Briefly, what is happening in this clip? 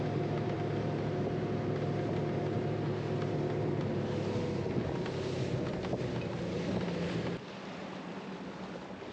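Suzuki 300 V6 outboard running steadily at cruise, about 36 mph.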